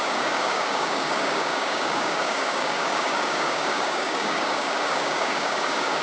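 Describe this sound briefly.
Steady rushing of flowing water, an even noise with no breaks or separate events.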